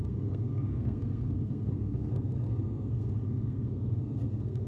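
Steady drone of an ATR 72-600's twin turboprop engines and propellers in flight, heard inside the passenger cabin, with the rumble strongest in the low end.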